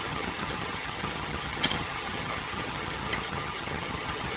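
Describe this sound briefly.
A truck engine idling steadily, with about eight sharp knocks at irregular intervals as oil palm fruit bunches are thrown up into the truck's wooden bed.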